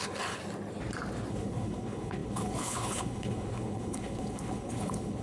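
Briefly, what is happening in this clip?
A silicone spatula and a wooden spoon scrape and stir thick batter against the sides of a bread machine pan, with irregular rubbing and light clicks.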